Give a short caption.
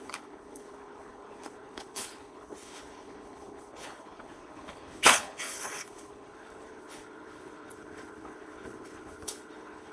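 Sharp clicks and knocks of a plastic undertray and its fasteners being worked loose and pulled off.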